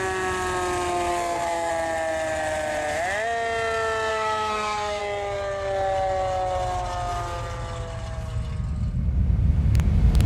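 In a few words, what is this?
fire truck siren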